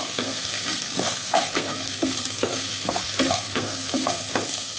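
Chopped beetroot, onion and garlic sautéing in groundnut oil in a pan, with a steady sizzle. The pan is being stirred, the utensil scraping about three times a second.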